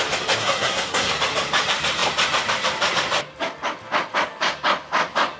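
A narrow-gauge steam train running, heard from aboard as a dense, fast, even beat. About three seconds in, this gives way to the sharp exhaust chuffs of the K-36 steam locomotive No. 480 working, about three or four beats a second.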